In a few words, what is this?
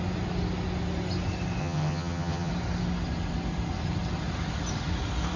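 machine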